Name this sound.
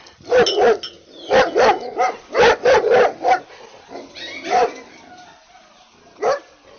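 dog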